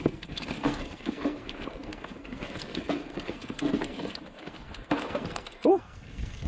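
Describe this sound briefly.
Mountain bike riding over rocky singletrack: tyres rolling on dirt and rock with frequent clicks, knocks and rattles from the bike as it hits bumps, over a steady low rumble of wind on the camera microphone.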